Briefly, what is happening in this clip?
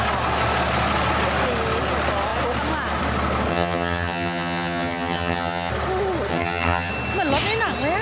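A rusty rat-rod cab-over truck's engine running with a steady low rumble.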